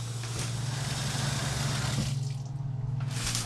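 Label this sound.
shower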